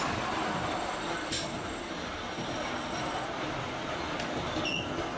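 Metal lathe running and cutting a steel sprocket blank, a dense, harsh metal-on-metal noise with a few faint clicks. A thin high whine sits over roughly the first half.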